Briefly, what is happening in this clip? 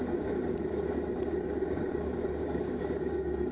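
Motorcycle engine running steadily, heard up close from a camera mounted on the bike.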